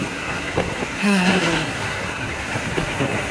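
Old BMW motorcycle engine running steadily at a slow cruise, heard from the rider's seat. A brief low voiced murmur comes about a second in.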